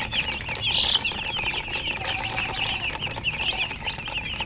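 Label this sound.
chick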